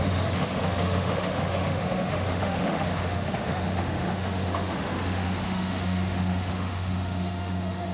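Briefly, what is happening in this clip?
Kubota DC-70 Plus combine harvester running while it cuts and threshes rice.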